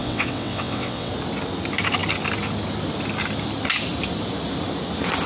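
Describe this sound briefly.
Insects droning steadily in summer woodland.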